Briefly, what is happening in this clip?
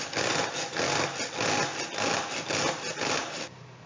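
Pull-cord salad spinner with a stainless steel bowl whirring in a quick rhythm of about seven pulls, spinning salad leaves dry.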